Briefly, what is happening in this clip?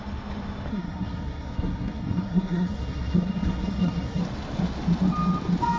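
Concrete mixer truck's diesel engine running steadily during a pour.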